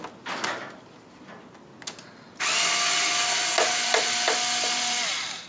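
Black & Decker power drill driving screws out of an LCD monitor's back for about three seconds, a steady motor whine with a few sharp clicks partway through, winding down at the end. Light handling clicks come before it.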